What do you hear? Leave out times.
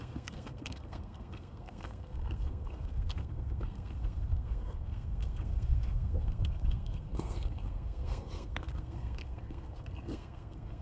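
People eating close to the microphone.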